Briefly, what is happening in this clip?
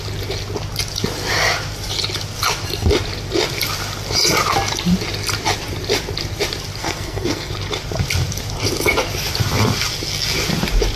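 A person chewing and biting crunchy food, including fresh green chili, close to the microphone: a long run of small crunches and wet mouth clicks, faint.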